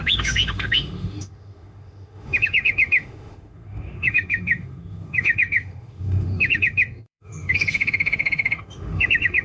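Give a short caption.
Female yellow-vented bulbul (trucukan) chattering in fast, dense trills: its call to a male.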